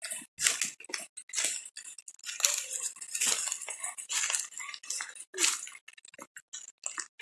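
Footsteps crunching and rustling irregularly through wet leaf litter on a forest floor, cutting off near the end.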